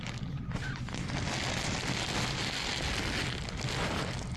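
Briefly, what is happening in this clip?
Fabric rustling and scratching close to the microphone.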